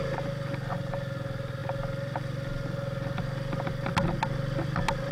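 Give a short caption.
Motorcycle engine running steadily as the bike climbs a steep, rutted dirt track, with frequent sharp knocks and rattles as it jolts over stones and ruts.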